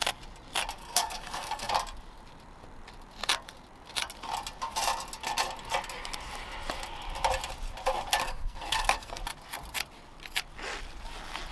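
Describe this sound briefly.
Light metallic clicks, clinks and rattles of thin sheet-metal wood-stove parts being handled and fitted together: the chimney pipe and wire-mesh guard.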